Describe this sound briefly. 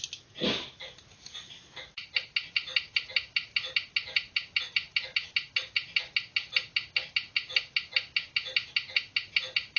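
Tissot pocket-watch movement being wound by hand through its crown and winding stem.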